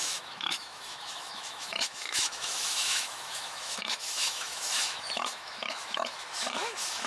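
Domestic pigs grunting: about a dozen short grunts, sparse at first and coming closer together in the second half.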